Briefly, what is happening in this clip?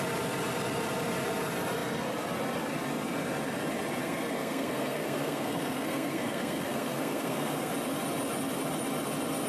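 Homemade propane venturi burner, a steel tube with a 0.8 mm welding-tip gas nozzle, burning with a loud, steady rushing noise.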